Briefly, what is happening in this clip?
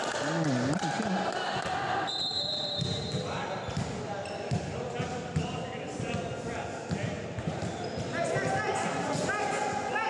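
Pickup basketball game on a hardwood gym floor: the ball bouncing and knocking, and bursts of short high squeaks from sneakers, with players' voices echoing in the large hall.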